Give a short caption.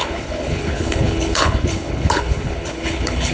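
Pickleball rally.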